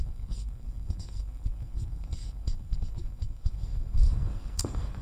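Soft rustling and scratching with many small scattered clicks, from hands at work and a paper tissue wiped over the fingers close to a clip-on microphone; one sharper click shortly before the end.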